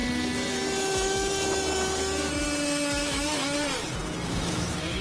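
Stihl chainsaw running at high revs as it cuts through a thick tree trunk. Its pitch shifts a few times as the load changes, dipping and recovering about three and a half seconds in.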